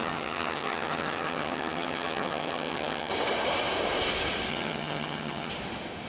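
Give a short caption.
Covered freight wagons of a long goods train rolling past: a steady rumble of wheels on rail with a rhythmic clickety-clack over the rail joints.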